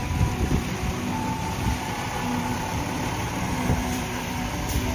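City bus driving through a flooded street: a steady low engine rumble.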